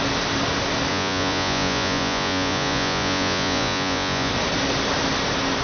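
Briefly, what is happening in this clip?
Twin electric motors and propellers of a My Twin Dream FPV model plane running in flight, heard from the onboard camera as a steady hum over a rushing noise.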